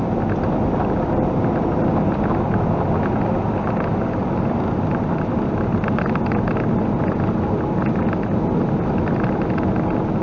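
Inside a semi truck's cab while cruising downhill on the highway: steady diesel engine drone mixed with road and wind noise. A faint steady tone joins in about six and a half seconds in.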